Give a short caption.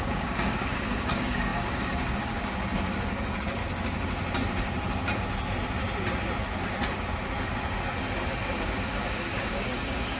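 A steam-hauled passenger train, LMS Black Five 4-6-0 No. 45231 with its coaches, rolling slowly past: a steady rumble of wheels on rail with some clickety-clack.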